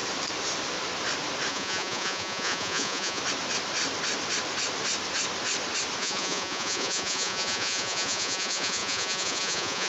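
Black felt-tip pen scratching back and forth on paper as it fills in a solid black area. The strokes come about two a second at first, quicken to several a second later on, and stop near the end.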